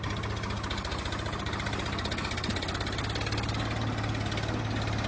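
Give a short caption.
Tractor engine running steadily with an even, rapid firing beat.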